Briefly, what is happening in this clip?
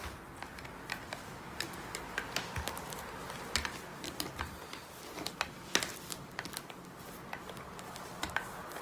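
Adhesive lint roller being rolled over a cat's fur, giving irregular sticky crackling clicks and taps.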